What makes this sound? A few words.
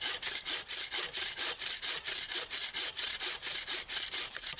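bow saw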